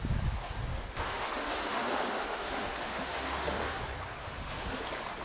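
Wind buffeting the microphone. About a second in, it switches suddenly to small waves washing over shoreline rocks close by, a steady wash of water. The wind noise returns near the end.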